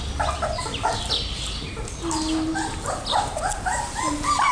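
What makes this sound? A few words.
puppy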